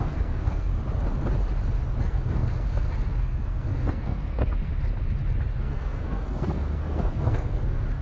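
Toyota FJ Cruiser's 4.0-litre V6 driving in deep sand: a steady low engine drone with wind buffeting the microphone and scattered small knocks and rattles throughout.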